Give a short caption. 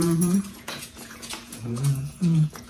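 A dog whimpering and whining in about ten short bursts spread through the stretch, likely begging while people eat.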